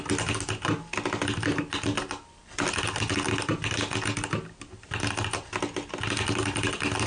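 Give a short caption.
Typing on a Leopold FC660M mechanical keyboard with stock Cherry MX Black linear switches.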